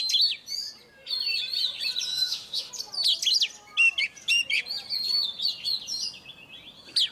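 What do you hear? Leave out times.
A caged male white-rumped shama singing: a long run of fast, varied whistled phrases with short pauses between them.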